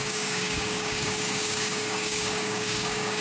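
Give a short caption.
PHS Airstream Whisper electric hand dryer running.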